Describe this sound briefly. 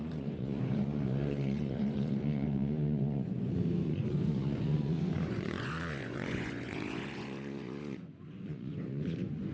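Several racing quads with their engines revving up and down as they pass, more than one engine heard at once, the pitch rising and falling with throttle and gear changes.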